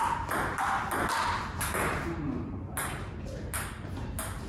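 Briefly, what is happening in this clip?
Table tennis rally.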